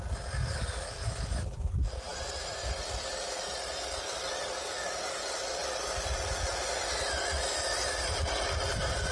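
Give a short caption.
Electric motor and gearbox of a 6x6 RC truck loaded with dirt whining as it drives, growing louder as it approaches, with irregular low rumbling thumps throughout.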